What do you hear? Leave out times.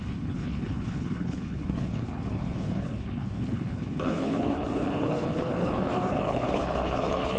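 Motorcycle engines running and revving while riding, with steady wind and road noise.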